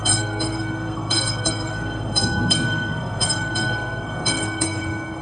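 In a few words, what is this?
crossing bell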